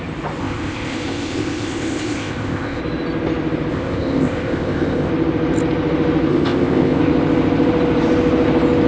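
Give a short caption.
SM42 diesel-electric shunting locomotive running with a steady engine hum that grows steadily louder as it draws a rake of covered hopper wagons past, with a few clicks of wheels over rail joints.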